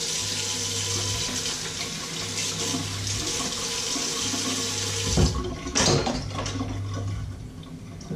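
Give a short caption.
Kitchen tap running into a stainless-steel sink in two spells, with knocks of things being handled in the sink in between and after.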